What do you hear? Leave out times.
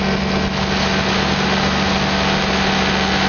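Light aircraft's engine and propeller running steadily in flight: a constant loud drone with a steady low note, heard over rushing air noise.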